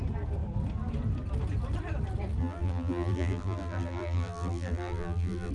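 Continuous talking over a steady low rumble inside a moving ropeway gondola cabin.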